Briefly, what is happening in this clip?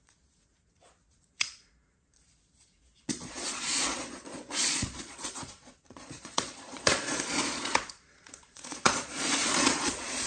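Cardboard box and styrofoam packing block being handled: scratchy rubbing and scraping of foam against cardboard in uneven bursts.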